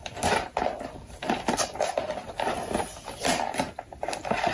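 A small cardboard box being handled and worked open by hand: scattered clicks, scrapes and rustles of the card, with one sharper click about three and a half seconds in.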